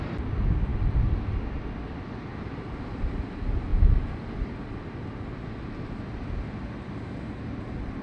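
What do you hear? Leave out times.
Tatra T3 tram moving slowly off from a stop, a steady low rumble of its running gear on the rails.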